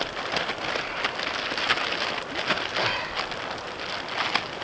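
Wood campfire crackling: many sharp pops and ticks over a steady hiss.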